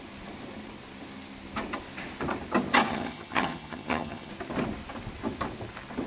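Bubble wrap and a clear plastic blister tray crinkling and crackling in irregular bursts as they are handled, starting about two seconds in and loudest around three seconds.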